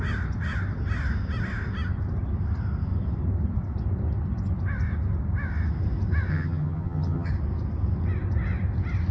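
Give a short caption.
Crows cawing in repeated runs of several quick caws, with pauses between runs, over a steady low rumble.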